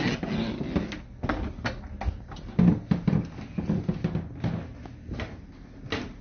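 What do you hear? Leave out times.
Irregular knocks and rubbing from footsteps on hardwood floors and handling of a hand-held phone.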